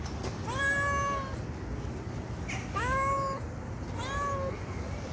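Tabby-and-white cat meowing four times, each meow rising at the start and then held level; the first is the loudest, and the third is short.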